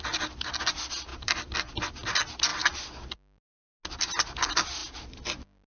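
Fountain pen nib scratching faintly across paper in quick strokes of cursive handwriting. The sound cuts off suddenly about three seconds in, resumes for about a second and a half, then cuts off again.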